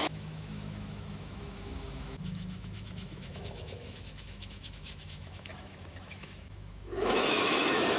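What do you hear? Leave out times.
Abrasive sanding on a helmet shell.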